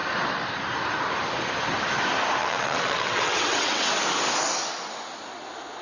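Twin-engine jet airliner's engines at high thrust: a loud roar with a high whine, which drops off about four and a half seconds in.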